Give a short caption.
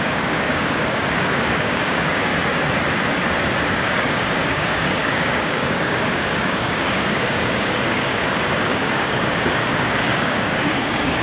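Waterfall falling into its rock pool: a steady, unbroken rush of water.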